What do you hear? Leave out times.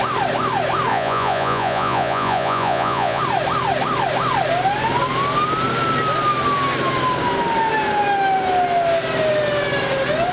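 Fire engine's siren heard from inside its own cab, switching between a fast yelp and a slow rising-and-falling wail.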